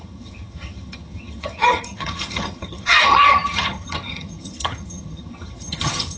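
A dog barks three times: one short bark about one and a half seconds in, then two louder barks in quick succession a second later.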